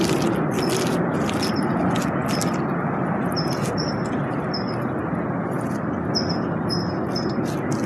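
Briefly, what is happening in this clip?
Crackly scratching and rustling as a cat kneads a plush fleece pillow on a bed of pine straw.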